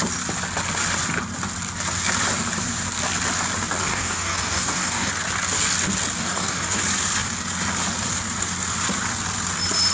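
American Pulverizer 72x72 twin-shaft shear shredder running under load, its cutter discs chewing through a wheel loader tire: a steady low machine drone with continual crackling as the rubber is torn apart.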